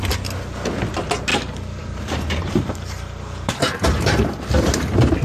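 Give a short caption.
Junk being handled and tossed onto a scrap pile.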